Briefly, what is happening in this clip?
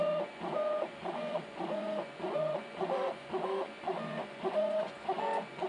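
Delta 3D printer's stepper motors whining in steady tones as the carriages move.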